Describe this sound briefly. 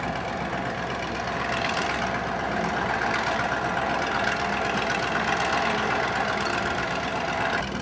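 Steady engine hum of road traffic under a continuous hiss.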